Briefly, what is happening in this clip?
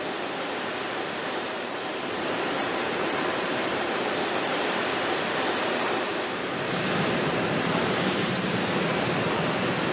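Steady rushing hiss of a robotic car-body paint booth, the air flow and spray of the painting robots.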